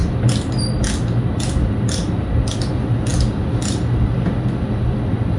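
Hand ratchet wrench clicking in short back-and-forth strokes, about two clicks a second, as a body bolt is turned; the clicks stop about three and a half seconds in. A steady low hum runs underneath.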